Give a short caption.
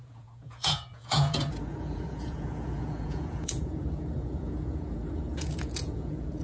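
Kitchen cooking sounds: sharp clinks and taps of an egg, spoon and utensils against a steel pot and a plastic measuring cup, scattered irregularly over a steady low hum.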